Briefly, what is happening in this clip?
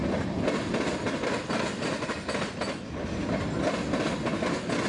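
Freight train of tank cars and covered hoppers rolling past, a steady, loud rumble and clatter of steel wheels on the rails.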